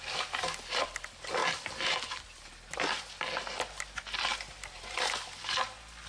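Footsteps crunching and snapping through dry brush and twigs on the forest floor, a dozen or so irregular crunches.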